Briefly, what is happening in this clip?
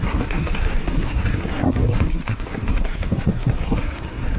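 Santa Cruz Nomad 4 mountain bike descending a rough trail: tyres clattering over dirt, rocks and snow, and the bike rattling with many quick, irregular knocks. Wind rushes over a helmet-mounted microphone.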